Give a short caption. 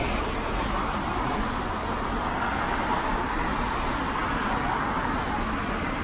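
Traffic and road noise heard from a bicycle.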